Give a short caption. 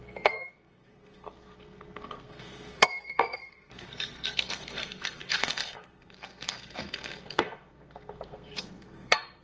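Ice cubes and crystal rocks glasses clinking, some clinks ringing briefly, and a pink cocktail poured from a steel cocktail shaker over the ice in the glasses.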